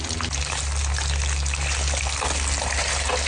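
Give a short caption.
Liquid poured into a hot cooking pan, with a steady low hum beneath.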